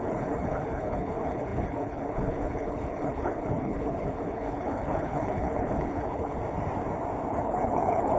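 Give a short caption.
Wind rushing over a handlebar-mounted action camera's microphone and the rolling noise of a BMX bike's tyres on a concrete sidewalk, with road traffic alongside.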